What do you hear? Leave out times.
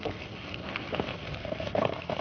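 Bicycle riding noise: tyres rolling over a rough surface with a steady crackling rush and irregular knocks and rattles.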